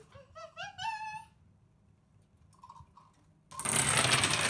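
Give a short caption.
A long chain of dominoes toppling one after another onto a wooden floor.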